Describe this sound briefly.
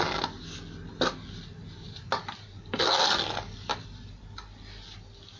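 A spoon stirring and scraping rice flour and water in a stainless steel bowl: many short clicks and scrapes of the spoon on the metal with the crunch of damp flour.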